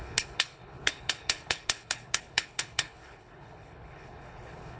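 A quick run of about a dozen sharp, hard clicks: two close together, then ten evenly spaced at about five a second, stopping about three seconds in.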